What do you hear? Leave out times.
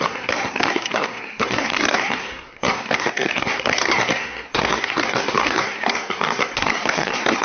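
Pistols firing rapidly on a shooting range, the shots so close together that they run into a continuous crackle.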